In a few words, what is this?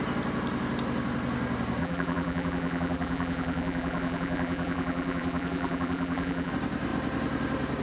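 motorcycle engine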